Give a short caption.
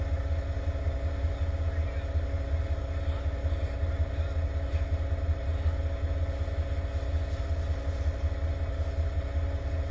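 Heavy truck engine idling steadily, a low, even rumble.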